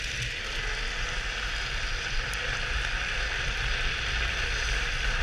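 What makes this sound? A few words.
drift trike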